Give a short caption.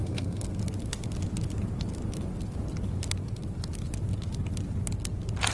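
Wood fire crackling in a fireplace: irregular sharp pops and snaps over a steady low rumble.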